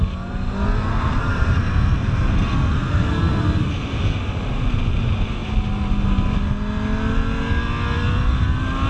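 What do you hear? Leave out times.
600cc inline-four sport bike engine heard from on the bike, its pitch climbing and falling again and again as the rider rolls on and off the throttle through a run of corners.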